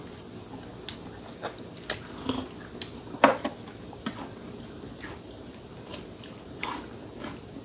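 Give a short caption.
Chopsticks and spoons clicking and tapping against bowls and plates at irregular moments, with chewing in between.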